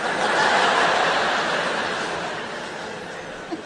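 A large theatre audience laughing after a punchline, swelling in the first second and slowly dying away.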